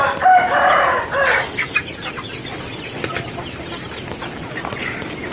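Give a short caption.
Free-ranging chickens.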